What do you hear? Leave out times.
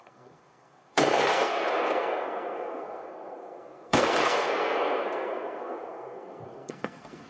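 Six hunting-rifle shots fired in three pairs.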